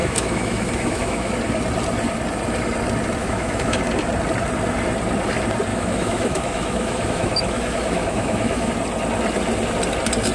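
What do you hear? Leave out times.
Fishing boat's motor running steadily under way, with a constant hum and water and wind noise.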